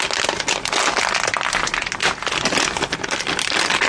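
Clear plastic bag crinkling as hands handle the bagged micro USB cable, in irregular rustles with one sharper crackle about two seconds in.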